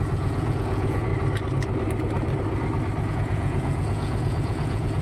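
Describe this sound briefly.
Fishing boat's engine running steadily and loudly at an even speed.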